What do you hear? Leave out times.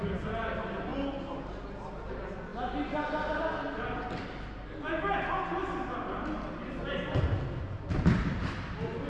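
A futsal ball being kicked and bouncing on a hard sports-hall floor, with players shouting and calling across the echoing hall.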